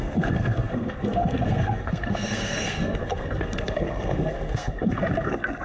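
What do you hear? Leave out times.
Scuba diver breathing through a regulator underwater.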